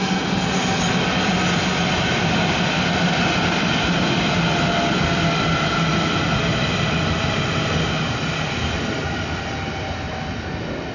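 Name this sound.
train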